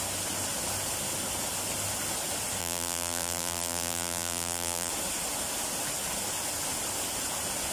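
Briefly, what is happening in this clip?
Small waterfall pouring steadily down a rock face and splashing into the pool at its foot: an even, unbroken rush of falling water.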